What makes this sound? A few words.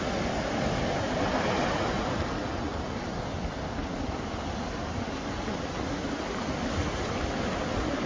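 ocean waves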